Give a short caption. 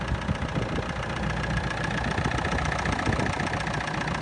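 Case International 1394 tractor's four-cylinder David Brown diesel engine running at a steady idle.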